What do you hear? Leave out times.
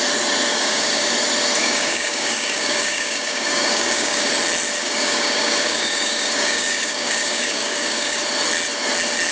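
Wood lathe running with a steady hum while a turning tool cuts inside a dry spalted maple bowl.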